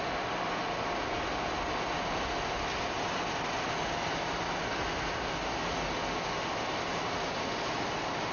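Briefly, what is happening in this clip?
Steady rushing noise of a train running on the rails.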